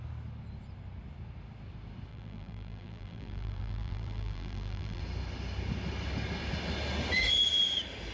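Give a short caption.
Electric commuter train (electric multiple unit) approaching and passing close by, its low motor hum giving way to wheel rumble and clatter on the rails.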